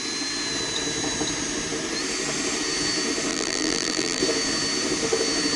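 Cordless drill running continuously, boring out a small lamp hole in the front of an ultralight aircraft's wheel pant. Its whine steps up slightly in pitch about two seconds in.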